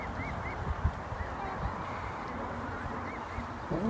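Canada goose goslings peeping faintly, short rising-and-falling peeps, three in quick succession and then a few scattered ones. An adult Canada goose starts honking loudly at the very end.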